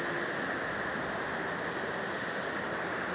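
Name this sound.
road traffic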